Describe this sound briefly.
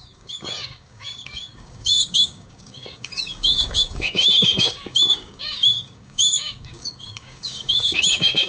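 Two canaries begging to be hand-fed: rapid, high-pitched chirping calls throughout, with several louder bursts of wing fluttering.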